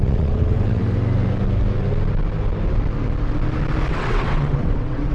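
Car engine running with a loud, steady exhaust note. A rush of noise swells and fades about three and a half to four and a half seconds in.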